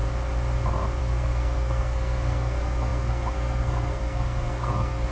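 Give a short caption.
Steady low electrical hum with hiss, picked up by a computer's microphone while nobody speaks, with faint scattered ticks.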